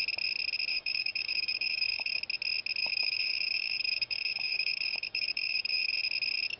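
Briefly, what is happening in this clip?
Gamma Scout Geiger counter's clicker buzzing as a steady high-pitched tone, its clicks run together by the high count rate from a caesium-137 source reading about 50 microsieverts per hour.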